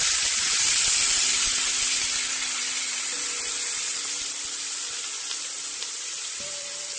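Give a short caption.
Diced potatoes frying in hot oil in a nonstick kadai with garlic, ginger and green chillies.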